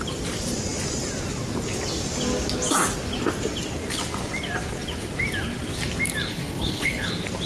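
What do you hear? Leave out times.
Outdoor ambience of small birds chirping.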